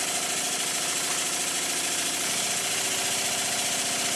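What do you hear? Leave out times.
Circa-1896 model steam engine running very fast on compressed air: a loud, steady rush of exhaust air with a held whine.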